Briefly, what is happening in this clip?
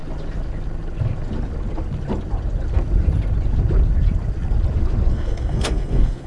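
Small boat under way at trolling speed: outboard motor running low, water against the hull, and wind on the microphone.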